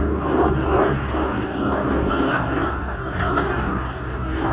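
CAC Boomerang fighter's Pratt & Whitney R-1830 Twin Wasp radial engine running steadily at low power on the ground, propeller turning.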